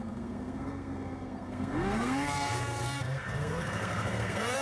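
Racing snowmobile engines running at high revs: a steady drone, then the pitch climbs sharply about two seconds in and again near the end as the throttle is opened.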